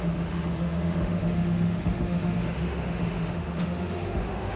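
Motor vehicle engine running steadily: a low, even hum over a rush of noise.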